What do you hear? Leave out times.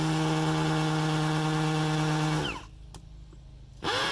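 Milwaukee M18 Fuel cordless hammer drill with a masonry bit drilling into a stone wall. There is a short burst first.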